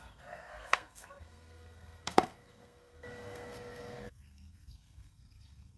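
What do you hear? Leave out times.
Small electric angle grinder test-run after repair: a few handling knocks.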